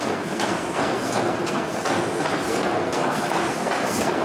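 The 600-horsepower Snow engine running, a steady rhythmic mechanical clatter and knocking from its turning crank and valve gear.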